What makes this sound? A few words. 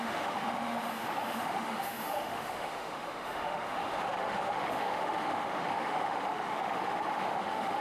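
train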